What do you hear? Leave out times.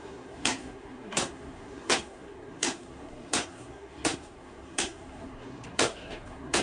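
Meat cleaver chopping a lamb carcass on a wooden cutting board.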